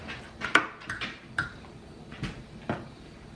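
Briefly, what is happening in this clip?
Metal fork clinking and scraping on a plate of rice and chicken, with a few sharp clicks, alongside chewing and lip-smacking.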